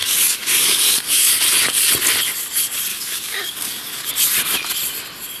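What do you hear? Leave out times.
Hands scraping and rubbing soil around an old glass bottle as it is worked out of root-filled earth.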